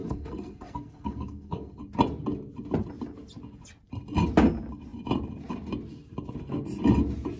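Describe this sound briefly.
Metal hand tools and pipe parts clinking and knocking at irregular moments as they are handled and set down, with short scraping between.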